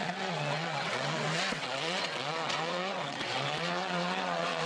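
SEAT Córdoba WRC rally car's turbocharged four-cylinder engine, its revs rising and falling about twice a second as the throttle is worked on snow, then holding steadier near the end.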